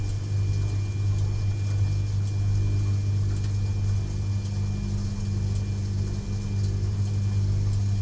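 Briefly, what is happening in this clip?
Washing machine running with a steady low motor hum and an even hiss, plus a faint steady high whine.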